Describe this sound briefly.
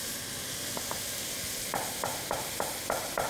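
Chef's knife chopping yellow zucchini on a wooden cutting board.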